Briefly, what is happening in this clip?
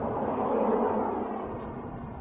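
A van driving past on asphalt.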